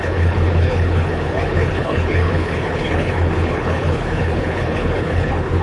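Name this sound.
armored vehicle engine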